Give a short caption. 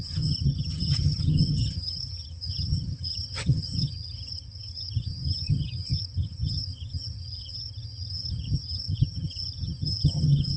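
Insects chirring steadily in a high, fast-pulsing trill, with irregular low rumbles of wind buffeting the microphone and a couple of sharp clicks.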